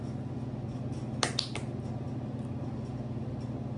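A single sharp finger snap about one and a half seconds in, with a lighter click just after, over a steady low hum.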